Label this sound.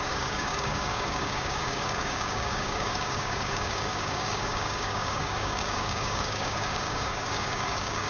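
hum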